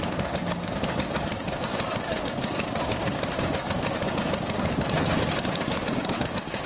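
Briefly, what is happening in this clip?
Vintage single-cylinder stationary engines running steadily.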